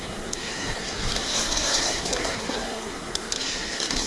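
Steady rush of water off the dam spillway, with a few light clicks from a spinning reel being cranked against a heavy fish.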